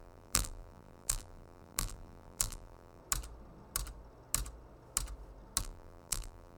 Sound effects > Objects / House appliances
Pressing a backspace button on a keyboard.